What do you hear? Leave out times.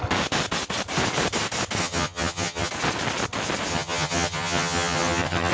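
First-generation Yamaha NMAX scooter engine idling steadily while it warms up to operating temperature to purge air from a freshly overhauled cooling system.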